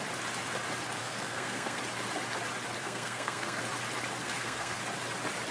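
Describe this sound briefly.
Steady, gentle rainfall with dense raindrop patter.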